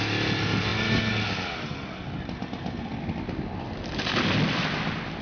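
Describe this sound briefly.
Chainsaw cutting felled linden trunks.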